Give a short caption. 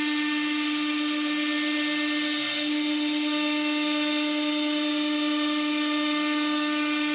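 Air-cooled CNC router spindle running with a steady, even whine while the bit routes a groove in MDF board, over a hiss of cutting.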